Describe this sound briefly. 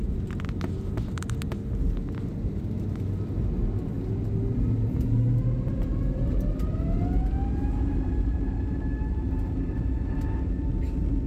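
Airbus A320 jet engines and cabin rumble heard from inside the cabin over the wing: a steady low rumble as the airliner turns onto the runway.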